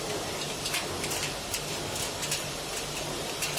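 Steady background noise with a low pulsing hum, and scattered light clicks as steel shelving parts and tools are handled.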